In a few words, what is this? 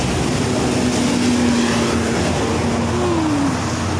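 traffic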